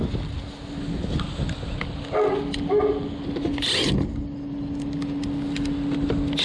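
Milwaukee cordless impact driver driving screws into a sheet-metal access panel: two short bursts, one about three and a half seconds in and one near the end, over a steady hum.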